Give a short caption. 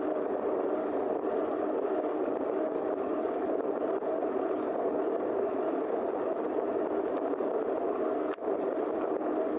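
Steady wind and rolling noise from riding a bicycle, picked up by a camera mounted on the bike.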